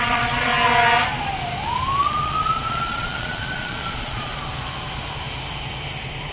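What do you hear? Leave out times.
An emergency-vehicle siren wailing, slowly rising and falling in pitch and fading as it goes.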